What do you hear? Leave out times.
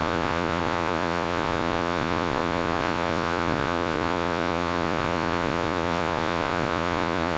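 Motor and propeller of a foam RC airplane running at a steady throttle, with wind rush, heard through its onboard camera: an even noise with a constant hum that does not change pitch.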